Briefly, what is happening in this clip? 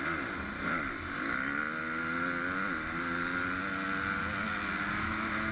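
Motocross bikes at a race start, heard from a helmet camera.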